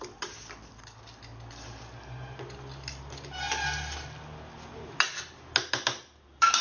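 A metal spoon stirring and scraping through thick cabbage-and-prawn curry in a stainless steel bowl, with light clicks against the metal. A few sharp clanks come near the end, the loudest about six and a half seconds in.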